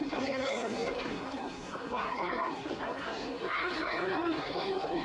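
Several voices, children's among them, chattering over one another in a room.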